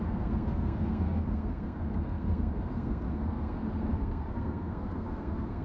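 Steady low rumble of a car driving at highway speed, heard from inside the cabin: road and engine noise with no breaks.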